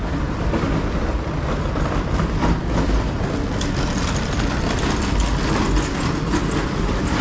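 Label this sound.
vehicle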